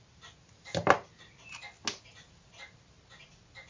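Small metal clicks of a fine steel watchmaker's tool working on a watch movement, with two sharper clicks about a second and two seconds in, over faint, regular ticking.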